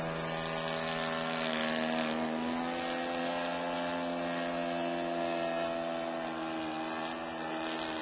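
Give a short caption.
Engine and propeller of a radio-controlled Seagull Decathlon model airplane in flight, running with a steady pitched drone.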